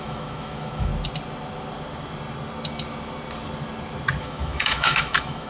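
Computer keyboard and mouse clicks: a pair of clicks about a second in, another pair near three seconds, then a quick run of several keystrokes near the end.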